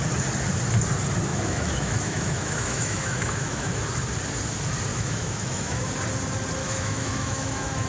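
Small electric kiddie train rolling along its track, giving a steady low rumble with a steady hiss above it.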